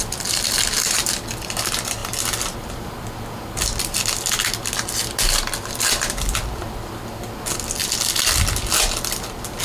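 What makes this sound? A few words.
card pack wrapper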